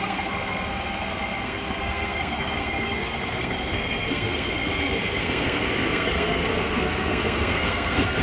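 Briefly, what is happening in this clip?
Electric commuter train, a JR 205 series KRL set, running along the station track: a steady rumble.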